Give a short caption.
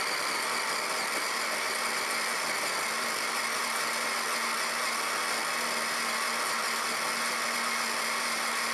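Electric food chopper's motor running steadily at full speed, its blade chopping boiled carob pods in their cooking water.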